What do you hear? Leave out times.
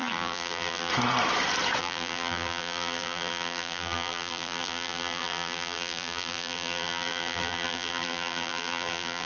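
Water running steadily from a garden hose and splashing onto skin and the ground, a continuous gushing spray.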